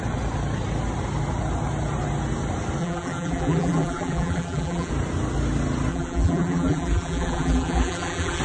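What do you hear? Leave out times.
Small engines running steadily: portable generators on the race teams' pit carts, with a continuous low hum.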